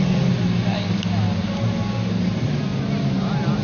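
Autocross race cars' engines running in a steady low drone, with faint voices in the background and a brief click about a second in.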